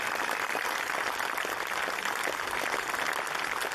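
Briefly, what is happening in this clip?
A crowd applauding: steady, dense clapping from many hands.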